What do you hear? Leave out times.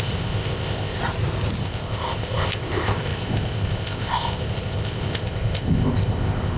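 Hot oil sizzling and crackling steadily under egg-coated chicken shami kababs shallow-frying on a tawa, with a few sharp clicks of the spatula as they are turned and lifted out.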